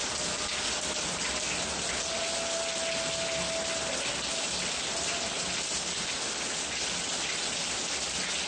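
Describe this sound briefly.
Steady rain falling on surfaces: a dense, even hiss of drops.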